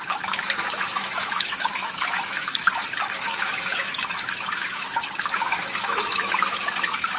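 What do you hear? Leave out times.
A stream of water pouring steadily into a shallow pool, a continuous splashing trickle with no pauses.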